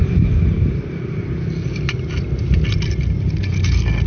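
Metal diecast toy cars clinking and clicking against each other in a quick cluster of small taps about halfway through, over a steady low rumble.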